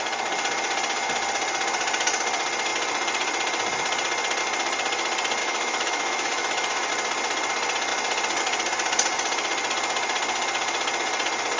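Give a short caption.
Film projector running with a steady mechanical whirr, broken by a few single sharp clicks.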